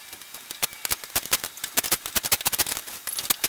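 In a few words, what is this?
orbital sander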